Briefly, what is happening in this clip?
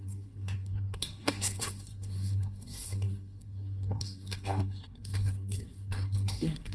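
People chewing and slurping instant ramen noodles.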